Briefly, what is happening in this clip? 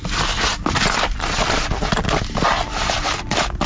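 Hands stirring and rubbing dry paste flour and fibre together in a bait bowl: an irregular run of dry scraping and rustling with soft clicks.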